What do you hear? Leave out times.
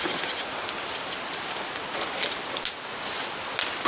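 Wood fire crackling with sharp, irregular pops, and a few knocks of firewood being handled.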